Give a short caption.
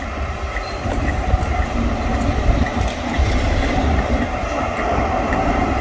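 HST Class 43 diesel power car running as it leads its train slowly past, with its coaches rolling over the track.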